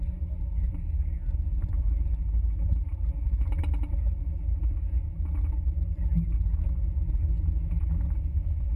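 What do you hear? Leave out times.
Suzuki Samurai 4x4 driving slowly along a rough dirt trail: a steady, low engine and drivetrain rumble with scattered knocks and rattles as the vehicle rolls over bumps.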